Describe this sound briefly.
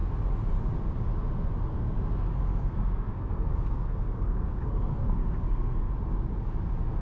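Steady tyre and wind noise inside the cabin of a 2021 Tesla Model 3 Performance at motorway speed: an even low rumble with no engine note.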